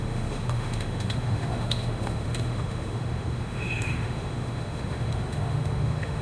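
A cat's single short, faint, high mew about three and a half seconds in, over a steady low hum and a few faint clicks.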